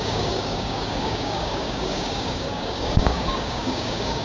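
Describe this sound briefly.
Steady background hiss.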